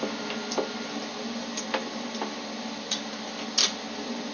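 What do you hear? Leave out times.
Scattered light clicks and taps of kitchen utensils as parathas are made, over a steady low hum.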